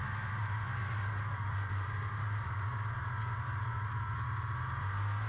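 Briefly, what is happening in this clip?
360 sprint car's V8 engine running hard at racing speed, heard from the onboard camera in the cockpit.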